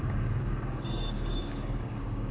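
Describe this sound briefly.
Low steady rumble of background road traffic.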